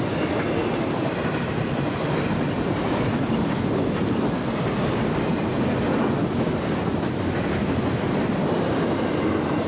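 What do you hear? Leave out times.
Double-stack container cars of a freight train rolling past close by: loud, steady rumble and clatter of steel wheels running on the rails.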